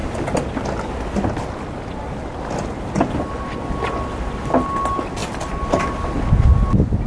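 Fabric boat cover rustling and scuffing as it is pulled back off an aluminium boat, over a steady wind rumble on the microphone that grows stronger near the end. A faint, steady high tone sounds from about halfway through until shortly before the end.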